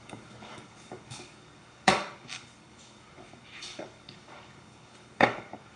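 Bowflex SelectTech 552 dumbbell parts being handled and fitted during reassembly: small clicks and rattles, with two sharp knocks, one about two seconds in and one near the end.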